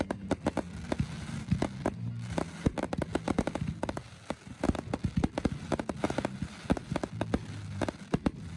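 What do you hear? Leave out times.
Dense barrage of aerial firework shells bursting, with crackling.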